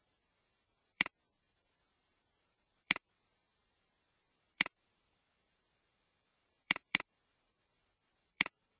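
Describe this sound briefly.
Computer mouse clicks.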